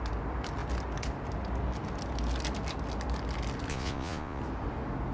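Clear plastic bag crinkling and crackling as a new in-tank fuel pump is unwrapped by hand, a dense run of sharp crackles that dies away near the end, over a low steady rumble.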